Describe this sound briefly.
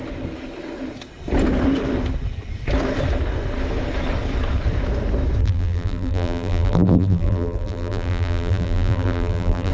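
Wind rushing over the camera microphone and knobby tyres of a Trek Slash mountain bike rolling fast down a dirt and gravel trail, a steady rushing rumble.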